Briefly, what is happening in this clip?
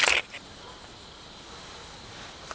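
Grilled swimming crab being broken apart by hand.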